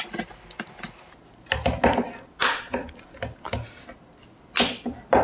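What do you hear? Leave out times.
Back cover of a Xiaomi Mi 3 phone being pressed on by hand, its clips snapping into place: a string of irregular sharp clicks and snaps.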